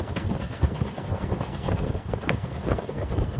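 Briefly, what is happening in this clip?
Ivatt class 4MT 2-6-0 steam locomotive working a train along the line, heard from just behind its tender: a loud, steady run of engine, wheel and rail noise with wind buffeting the microphone.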